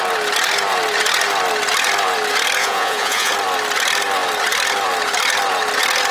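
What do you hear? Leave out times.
Supercharged Cummins diesel tractor engine running, loud and steady.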